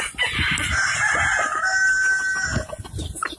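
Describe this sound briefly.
Gamefowl roosters crowing.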